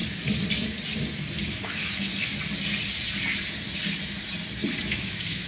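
Water running steadily from a tap into a sink as soapy hands are rinsed under it.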